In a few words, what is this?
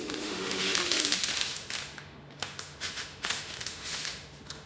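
plastic wrap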